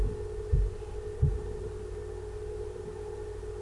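A steady low hum from the recording setup, with three soft low thumps in the first second and a half.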